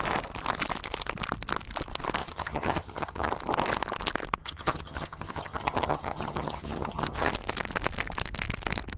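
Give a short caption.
Clear plastic wrap crinkling and crackling as fingertips squeeze and rub it close to the microphone, a dense, continuous run of tiny crackles.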